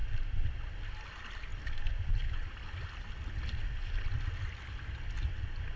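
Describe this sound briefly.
Rushing river water with wind buffeting the microphone.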